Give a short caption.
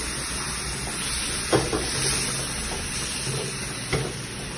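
Saffron milk poured into roasted ground almonds and semolina in hot ghee, sizzling steadily in a kadhai as a silicone spatula stirs it through. The sizzling starts suddenly as the milk goes in.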